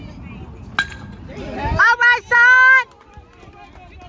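A baseball bat hitting a pitched ball, a single sharp crack about a second in, followed by a spectator's loud, drawn-out shout in two parts lasting about a second, the loudest sound.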